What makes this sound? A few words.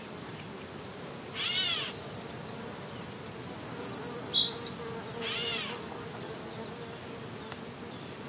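catbird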